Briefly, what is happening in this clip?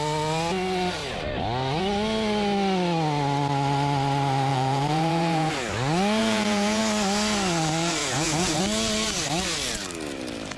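Husqvarna 500i two-stroke chainsaw with a 32-inch bar cutting through white oak at full throttle, its engine note repeatedly sagging and recovering as the long bar loads in the back cut.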